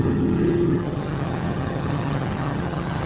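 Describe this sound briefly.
Honda Biz scooter-style motorcycle riding along the road, its single-cylinder engine running under a steady, heavy wind rumble on the microphone.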